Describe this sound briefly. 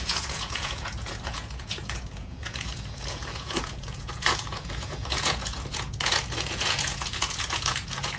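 A crinkly plastic candy wrapper on a Peeps lollipop ring being worked open by hand.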